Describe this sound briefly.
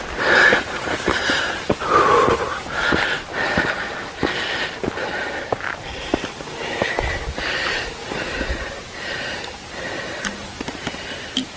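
A hiker breathing hard while climbing a steep granite slab, with shoes tapping and scuffing on the bare rock.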